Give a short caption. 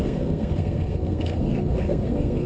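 Rally car engine running hard at speed on a gravel stage, heard from inside the cabin, mixed with tyre and gravel noise.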